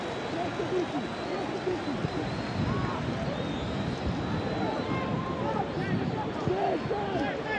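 Pitch-side sound at a football match with empty stands: players and coaches shouting and calling to one another, with the thud of the ball being kicked.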